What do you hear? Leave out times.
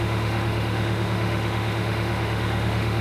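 A sailing yacht's inboard engine running steadily, heard close up inside its engine compartment.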